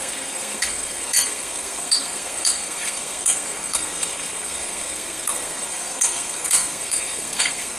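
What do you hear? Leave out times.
Metal spoon and fork clinking and scraping against a ceramic plate while scraping up the last of the noodles: about twenty sharp, irregular clinks, some in quick clusters, over a steady hiss.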